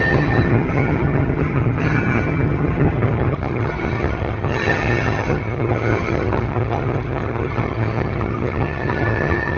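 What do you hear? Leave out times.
Loaded covered hopper cars of a CN sand train rolling across a trestle bridge.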